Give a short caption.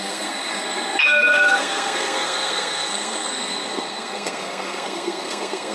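A CAT Urbos 3 tram rolls past close by, growing louder as it comes.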